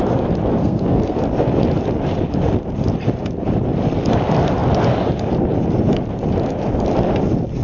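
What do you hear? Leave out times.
Footsteps crunching through snow on lake ice at a hurried pace.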